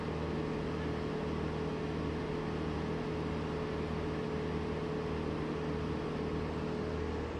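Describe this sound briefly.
A steady mechanical hum: a constant low drone with held tones, like a running engine or machine.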